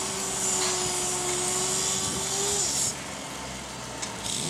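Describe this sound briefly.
A heavy engine on construction machinery runs steadily.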